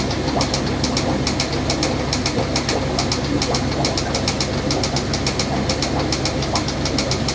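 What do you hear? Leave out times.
Aquarium equipment running: a steady mechanical hum with a fast, even rattle.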